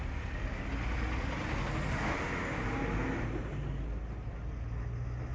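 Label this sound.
truck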